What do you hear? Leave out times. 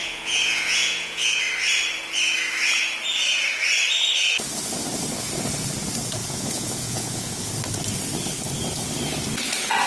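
Wood fire burning under a cooking pot: a steady hiss with a few sharp crackles and pops.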